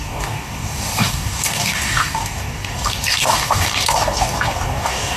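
Water dripping and trickling off a large mirror carp and the wet net as the fish is lifted out of the lake margin, the drips and small splashes coming thickest between about one and four seconds in.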